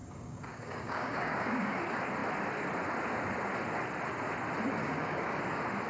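Audience applause, starting about half a second in and swelling half a second later, after a brief click.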